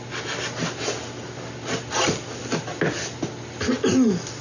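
A cardboard board book's page being turned and the book handled on a wooden tray: soft rubs and light taps, with a sharper tap about three seconds in. A short, low voice sound comes near the end.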